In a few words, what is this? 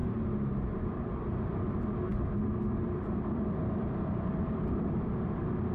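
car engine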